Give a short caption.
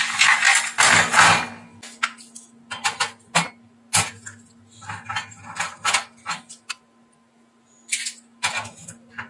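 Sheet-metal parts of a disassembled oil-fan heater being handled and worked with a screwdriver.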